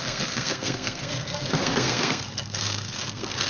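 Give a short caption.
Clear plastic bag crinkling and rustling in irregular handfuls as a car subwoofer is lifted out of its box and unwrapped.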